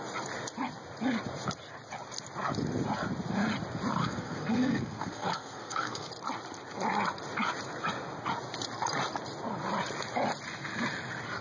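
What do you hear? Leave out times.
Two beagle-like hounds play-fighting, giving many short, irregular vocal noises, with a few sharp louder ones.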